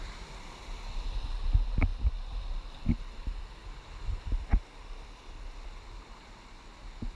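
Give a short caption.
Water running steadily, as from a creek or small waterfall, with four short knocks spread through.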